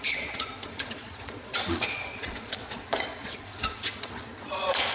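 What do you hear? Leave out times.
Badminton rally: rackets striking the shuttlecock as sharp, irregular clicks, with short squeaks of players' shoes on the court floor.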